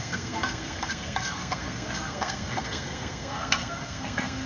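Metal tongs and kitchen scissors clicking and scraping against a tabletop Korean barbecue grill pan and plates, over a steady sizzle of food frying in the pan. One sharper clack comes about three and a half seconds in.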